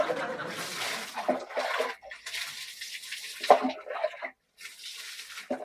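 Water splashing in three bursts of a second or two each, like dipperfuls of water poured over someone bathing. A few brief faint vocal sounds come between the splashes.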